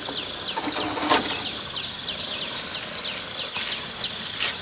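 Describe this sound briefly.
Insects droning steadily at a high pitch.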